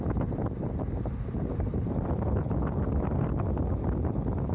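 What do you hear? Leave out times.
A car driving along a road makes a steady low rumble of road and wind noise, with wind buffeting the microphone.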